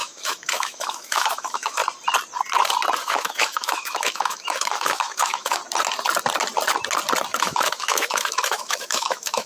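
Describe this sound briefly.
Marchador horses' hooves striking asphalt in a quick, even clip-clop as they are ridden past at a gait.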